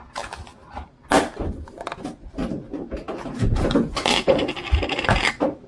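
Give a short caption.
Snap-on plastic lid of a Play-Doh tub being twisted and pried off, plastic scraping and creaking with sharp clicks.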